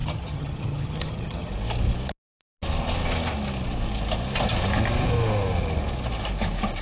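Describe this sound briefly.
Four-cylinder Dacia car engine of a home-built tractor running steadily.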